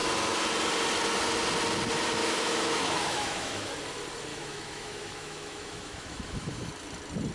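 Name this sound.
car engine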